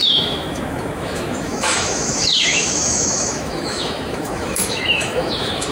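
Birds calling faintly: a series of short chirps, each falling in pitch, with a faint sharp click about one and a half seconds in and another about four and a half seconds in.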